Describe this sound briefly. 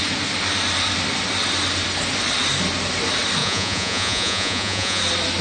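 Automatic syringe assembly machine running: a steady low hum, typical of vibratory bowl feeders, under a continuous hiss and a rhythmic clatter from its pneumatic assembly stations.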